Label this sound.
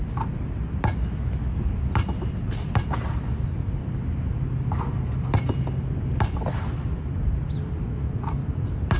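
basketball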